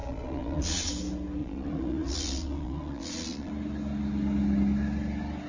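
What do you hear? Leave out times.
Heavy diesel engines of a dump truck and the backhoe loader towing it through mud running steadily under load.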